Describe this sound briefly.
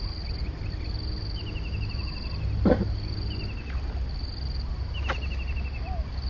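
Rural outdoor ambience: a steady high insect drone.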